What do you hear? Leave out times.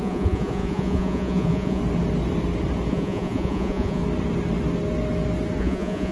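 Metro-North electric train standing at the platform, its onboard equipment giving a steady hum with several steady tones over a low rumble.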